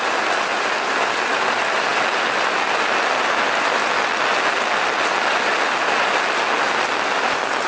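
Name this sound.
rain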